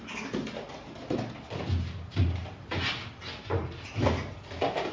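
A run of dull thumps and knocks with scuffling: white tiger cubs wrestling and clambering on a wooden floor and against a wooden box.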